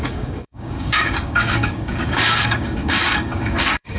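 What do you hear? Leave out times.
Ratchet wrench clicking and steel bolts and brackets clinking as a tow hitch receiver is bolted together.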